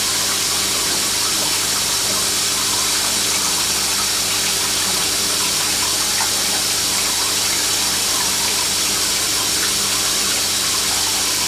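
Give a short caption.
Aquarium equipment running steadily: an even rush of moving water with a low, steady hum beneath it.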